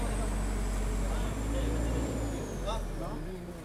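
Diesel engine of a backhoe excavator running with a steady low rumble that drops away near the end, with a thin high whine slowly falling in pitch over it. Voices talk in the background.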